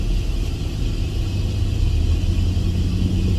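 Steady low rumble of a vehicle heard from inside its cab, with a faint steady hum joining about two-thirds of the way through.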